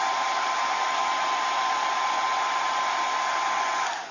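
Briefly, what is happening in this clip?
Hand-held hair dryer blowing steadily and loud, a steady whine over the rush of air.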